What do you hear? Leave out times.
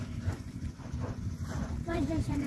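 Wind buffeting the microphone in a steady low rumble, with short bursts of voices late on.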